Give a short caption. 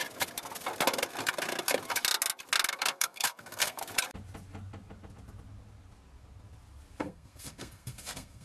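Wooden boards being carried and handled.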